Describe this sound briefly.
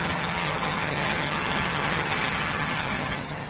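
Kubota M7060 tractor's four-cylinder diesel engine running as the tractor drives past.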